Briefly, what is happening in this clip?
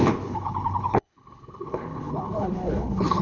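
Sharp clacks and knocks of an honor guard's rifle drill, the M1 Garand rifles being slapped, spun and grounded.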